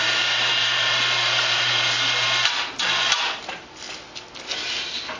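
A motor-driven machine starts abruptly and runs steadily with a low hum and hiss for under three seconds, then cuts off; a short burst of noise and scattered knocks follow.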